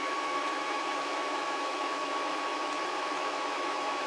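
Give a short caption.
Steady room tone: an even hiss with a faint, constant high-pitched hum and no other events.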